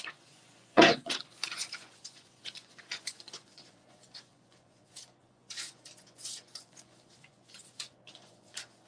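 Paper and fabric rustling and crinkling in short, irregular bursts as protective paper sheets are slid into a pair of boxers on the heat press platen, with one louder thump about a second in.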